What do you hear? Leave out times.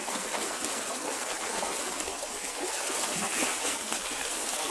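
Swift river current rushing and splashing around the legs of someone wading across it: a steady, even rush of water.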